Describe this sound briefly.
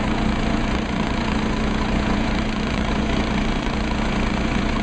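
Woodland Mills HM130MAX portable bandsaw mill's gas engine running steadily.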